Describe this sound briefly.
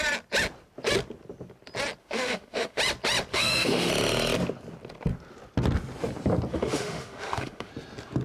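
Cordless impact driver driving screws through a new 2x4 into the roof truss and plywood, in several short runs of the motor.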